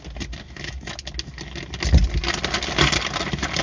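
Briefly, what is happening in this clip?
Paper and plastic packaging being unwrapped by hand, crinkling, rustling and tearing.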